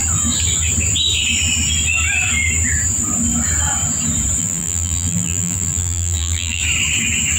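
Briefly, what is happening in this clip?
Outdoor ambience: a steady high-pitched insect drone with scattered short bird chirps.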